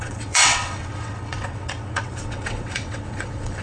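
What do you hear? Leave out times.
Small screwdriver turning screws out of a graphics card's VRM cooler, a run of small light clicks.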